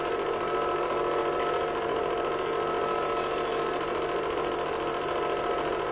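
Film projector running, its motor and mechanism giving a steady hum with several fixed tones.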